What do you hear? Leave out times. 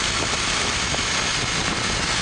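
Steady wind buffeting on the microphone over road and engine noise while travelling at speed along a road.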